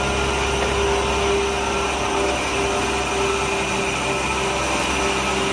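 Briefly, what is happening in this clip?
Irish Rail 22000 Class diesel multiple unit standing with its engines humming.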